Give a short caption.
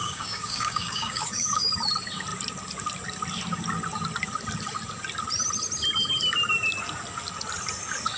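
Flowing water trickling, with the short whistles, trills and gliding notes of a brown-chested jungle flycatcher scattered throughout and a steady high ringing underneath.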